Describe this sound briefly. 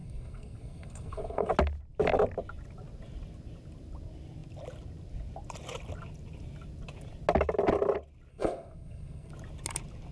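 Water slapping against the hull of a small outrigger boat (banka) over a steady low wash, with a few louder splashy bursts at irregular intervals.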